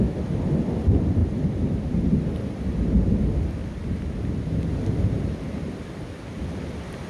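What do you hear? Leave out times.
Thunderstorm.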